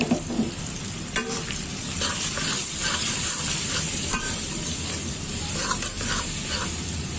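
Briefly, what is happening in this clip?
Sliced onions, green chillies and garlic sizzling steadily in hot oil in a karahi, with a spatula scraping and clicking against the pan at intervals as turmeric is stirred through the frying onions.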